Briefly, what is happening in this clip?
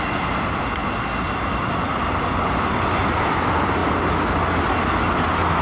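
CP series 2240 electric multiple unit accelerating away.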